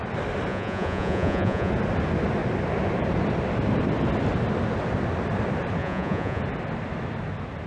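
Surf breaking and washing up the beach, with wind buffeting the microphone. The noise swells in the middle and eases off near the end.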